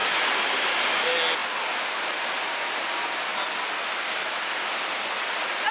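Whitewater rapids rushing steadily over boulders. Near the end, a quick series of short pitched calls or tones starts up.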